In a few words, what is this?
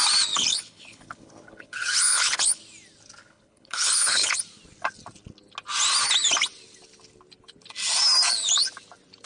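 drill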